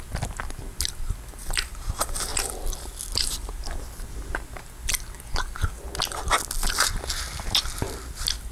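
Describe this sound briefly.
Close-up eating sounds of a person eating ice cream from a plastic spoon: frequent sharp wet mouth clicks and smacks while chewing.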